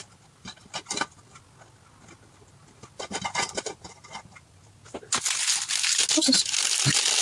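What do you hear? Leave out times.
Plastic wrapping around chocolate graham crackers crinkling and tearing in several short bursts.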